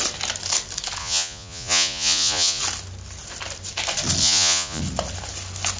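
Clear plastic wrap crinkling in a run of irregular bursts as it is peeled and pulled off chalky white bars, loudest about four seconds in.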